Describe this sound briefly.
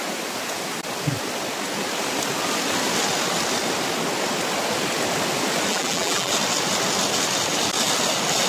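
Steady rush of flowing water, growing gradually louder.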